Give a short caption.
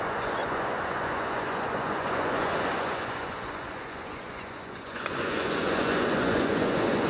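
Sea waves breaking on the shore.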